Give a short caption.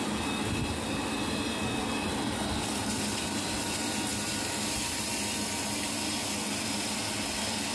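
A machine running steadily: a continuous whirring noise over a steady low hum, like an electric motor and fan.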